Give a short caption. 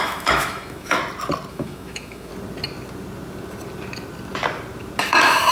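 Ceramic plates knocking and clattering as they are handled over and set on a granite countertop.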